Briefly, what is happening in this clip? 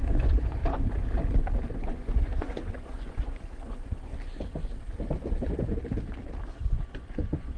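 Mountain bike rolling down a dirt and gravel singletrack: tyres crunching over the ground and the bike rattling over bumps, with wind on the microphone.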